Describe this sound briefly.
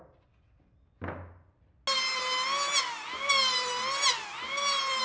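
Electric hand planer cutting a wooden panel.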